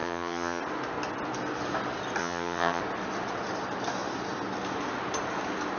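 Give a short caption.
Large industrial lathe running, turning a heavy rusty steel workpiece.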